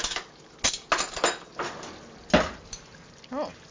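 Spoon clinking and knocking against a cooking pan while the sauce is stirred and scooped for a taste: a string of short, separate clinks, the sharpest a little past halfway.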